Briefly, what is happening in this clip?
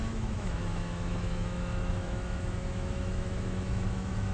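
Spec Miata's four-cylinder engine running at high revs, heard from inside the cockpit.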